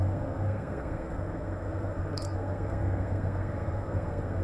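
Steady low hum with a soft even hiss, and one short faint click about halfway through.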